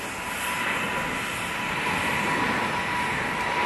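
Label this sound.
jet airliner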